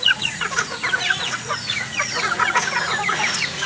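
Chickens clucking and chirping: many short, high, overlapping calls, with a low steady hum underneath.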